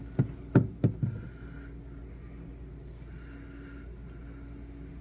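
Several knocks and bumps in the first second or so as a phone is pushed into a drywall hole and rubs against the drywall edge and wooden studs, then a steady low hum.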